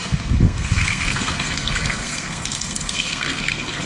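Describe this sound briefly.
Pneumatic semi-automatic pouch filling machine.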